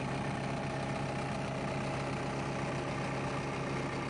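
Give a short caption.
Volkswagen Lupo's 1.7 SDI (AKU) naturally aspirated eight-valve four-cylinder diesel idling steadily at about 1,000 rpm, heard from the open engine bay.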